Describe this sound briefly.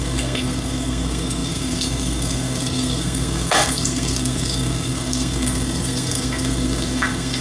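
Breaded chicken pieces deep-frying in hot oil: a steady sizzle with crackling pops and a few sharper clicks.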